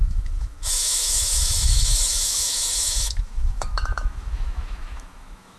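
Aerosol carburetor cleaner sprayed onto a transmission drain magnet: one steady hissing burst of about two and a half seconds, starting about half a second in and cutting off sharply. A few light clicks follow, over a low, uneven rumble.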